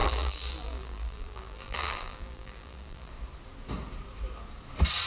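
Steel training swords clashing in sparring: sharp metallic strikes with a short ringing tail, at the start, about two seconds in, and the loudest about five seconds in.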